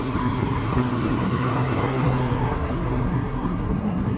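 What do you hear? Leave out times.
A large flatbed truck drives past close by.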